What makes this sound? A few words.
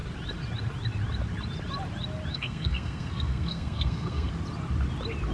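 bird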